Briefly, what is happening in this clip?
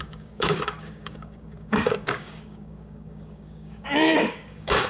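Irregular hard plastic knocks and clicks from a RAM stick being forced down into a motherboard's memory slot, where it will not seat.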